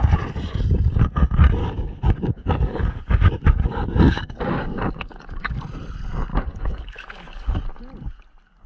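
Lake water sloshing and bubbling around a waterproof camera as it breaks the surface: a loud, churning rush with dense crackling that starts suddenly and eases off near the end.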